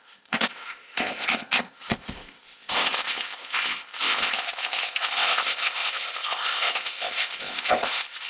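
Plastic packaging crinkling and rustling as small parts are unwrapped by hand, steady for about six seconds from a third of the way in, with a few light knocks of parts and cardboard before it and a single clunk near the end.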